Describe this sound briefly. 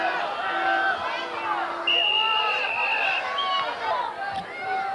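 Football crowd yelling and cheering during a play: many voices overlapping, with long held shouts.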